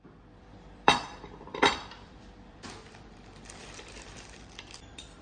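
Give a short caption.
Metal spoon and fork clinking and scraping against a ceramic dinner plate while eating, with a few sharp clinks.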